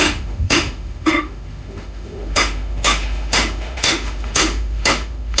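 Sharp knocks at an even pace of about two a second, with a pause of about a second near the middle.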